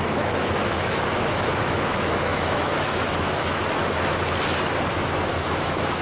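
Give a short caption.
Small ocean waves washing and lapping in the shallows: a steady rush of water, with a few brief louder splashes.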